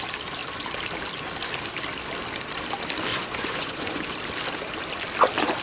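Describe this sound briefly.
Shallow stream water trickling steadily.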